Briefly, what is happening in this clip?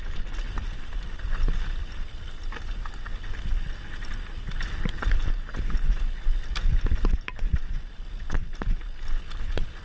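Mountain bike rolling fast down a dirt trail: tyre noise on the dirt.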